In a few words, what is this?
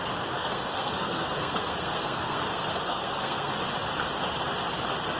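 rain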